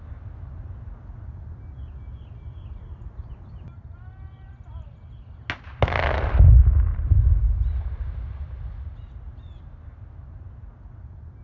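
Explosive rock blast in drilled holes, detonating at a distance about six seconds in: a sharp crack, then a deep, loud boom that rumbles and dies away over about three seconds.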